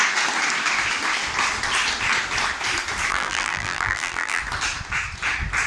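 Audience applauding. The clapping is dense and even at first, and thins into more separate claps near the end.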